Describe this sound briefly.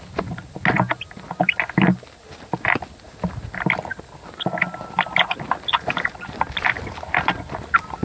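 A setter moving through dry pine scrub and rocky brush: irregular rustling of twigs and grass and the scuff of its paws close to the microphone.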